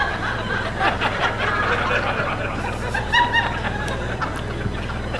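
Comedy club audience laughing, the laughter already dying down into scattered chuckles, with a few individual laughs standing out about halfway through.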